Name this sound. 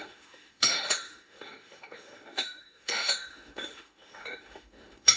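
dumbbell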